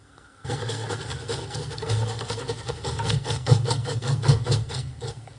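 Fast, irregular scratchy rubbing on a circuit board as the desoldered battery-connector pads are scrubbed clean. It starts about half a second in and dies away near the end.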